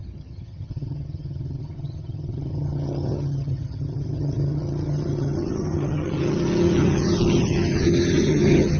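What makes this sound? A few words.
vehicle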